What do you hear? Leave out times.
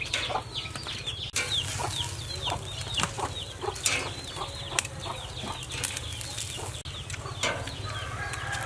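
Metal tongs clicking and scraping on a grill grate and a metal tray, with chickens calling throughout in short high chirps.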